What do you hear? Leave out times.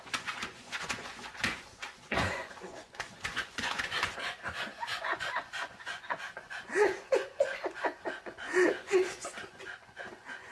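Cocker spaniel panting quickly and steadily.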